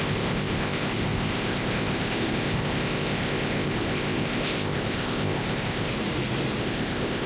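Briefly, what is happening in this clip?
Model freight train running steadily past on a layout: the model diesel locomotives and the freight cars' wheels rolling on the track, without a break.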